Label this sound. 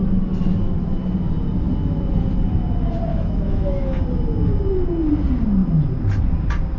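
tram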